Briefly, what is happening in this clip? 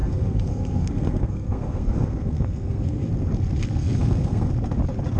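Steady low rumble and wind noise on a bicycle-mounted GoPro's microphone while riding over pavement, with scattered small clicks and rattles from the bike.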